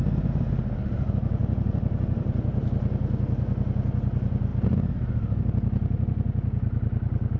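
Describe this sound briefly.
Triumph Bonneville Bobber's 1200 cc parallel-twin engine running under the rider at low city speed, its exhaust note rising and falling with the throttle.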